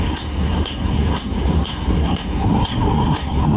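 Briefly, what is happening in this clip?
Air-driven airless paint-sprayer pump cycling.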